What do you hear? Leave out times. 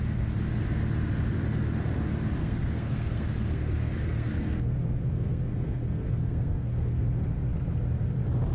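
Motorboat engine running at speed, a steady drone under a rush of wind and water.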